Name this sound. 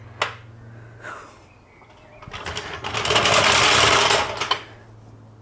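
mechanical clicking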